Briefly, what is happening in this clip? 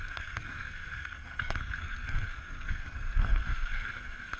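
Giant Trance 29 full-suspension mountain bike descending a dirt trail at speed: tyres rumbling over the dirt, with repeated knocks and rattles as it hits bumps and wind gusting over the microphone. A steady high-pitched whir runs under it all.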